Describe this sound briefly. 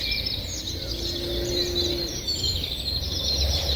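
Dawn chorus: many songbirds singing at once, a dense overlapping mix of high chirps and warbles, faint over a low steady rumble.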